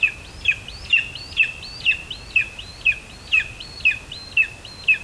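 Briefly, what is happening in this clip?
Lesser spotted eagle calling at the nest.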